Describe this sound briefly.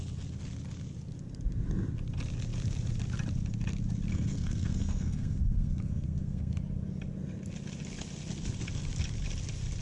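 Casting and reeling with a spinning rod and reel: light clicks and scrapes from the reel and rod.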